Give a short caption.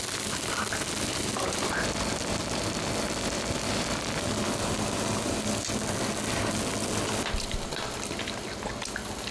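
Scallops and their juices sizzling in the shells on a wire grill over a portable gas stove's flame, with light crackles.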